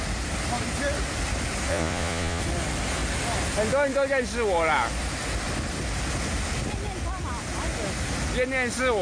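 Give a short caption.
Water discharging from a reservoir sediment-flushing tunnel outlet, a loud, steady rush of spray and churning water, with wind buffeting the microphone.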